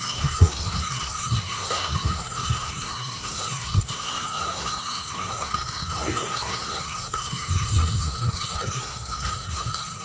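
Soft water sloshing and lapping from someone wading through a shallow pond, in irregular low swells with a few faint knocks, over a faint steady high tone.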